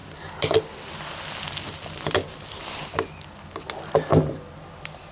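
Handling noise as a small red-dot sight is lined up against a scope's side mount by hand: a few sharp clicks and taps of the parts touching, the loudest near the end, with faint rubbing between them.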